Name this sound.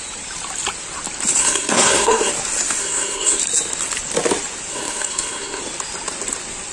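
knock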